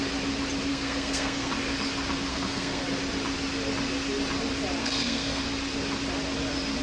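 Steady hum of an indoor tennis hall's ventilation with a constant low tone, under a low murmur of voices, with a couple of faint taps.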